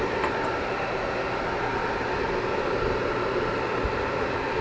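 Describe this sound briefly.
A steady background hum with a few level tones runs throughout, like a fan or distant machinery.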